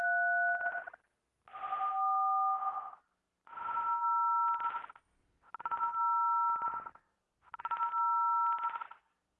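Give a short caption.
Dial-up modem connection slowed to a tenth of its speed.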